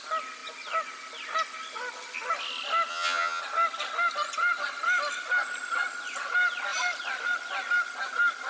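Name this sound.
goose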